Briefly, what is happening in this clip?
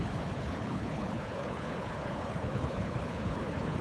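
Ocean surf breaking on a sandy beach: a steady, even rush of waves.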